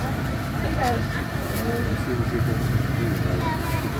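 Busy street-market background: a steady low rumble with scattered voices over it.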